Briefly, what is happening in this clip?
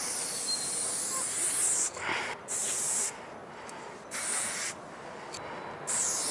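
Aerosol spray paint can hissing in bursts as a tag is sprayed onto a wall.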